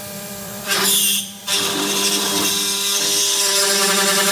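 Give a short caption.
ino XP 6000 CNC aluminium profile machining centre running with a steady whine.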